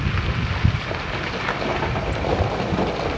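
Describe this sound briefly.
The Caterpillar 3208 V8 diesel engine of a 1984 Ford 8000 truck running with a steady low rumble, with wind noise on the microphone.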